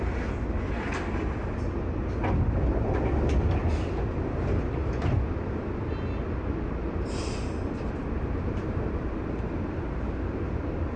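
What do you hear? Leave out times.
JR West 103 series electric train running along the track.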